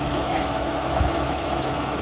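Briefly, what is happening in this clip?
Furukawa mini excavator's diesel engine running steadily while the hydraulic arm digs and lifts soil with its bucket. A few sharp knocks and clanks come from the bucket and arm.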